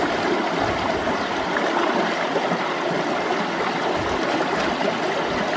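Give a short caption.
Shallow stream running over rocks: a steady rush of water.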